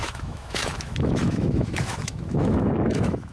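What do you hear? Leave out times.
Wind buffeting the microphone and irregular handling knocks as the inflatable boat gets under way.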